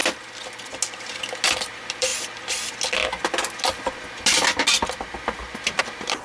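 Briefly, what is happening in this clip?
Plastic casing and metal parts of a word processor being handled and set down on a workbench: irregular clatters, clicks and knocks.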